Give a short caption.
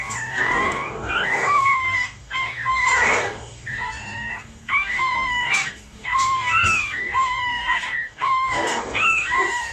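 Newborn mixed-breed puppy (shih tzu–chihuahua × Pomeranian–spitz) crying: a long series of short, high-pitched squeaky cries, one after another, each rising and falling in pitch.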